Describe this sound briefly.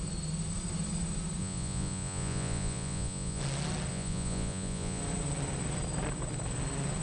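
A vehicle engine running steadily under a constant rush of noise.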